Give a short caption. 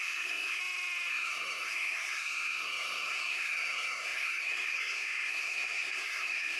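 Cordless drill boring a 5/16-inch hole into a concrete wall for an anchor. A handful of short trigger pulls come first.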